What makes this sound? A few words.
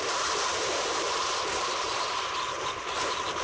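steam locomotive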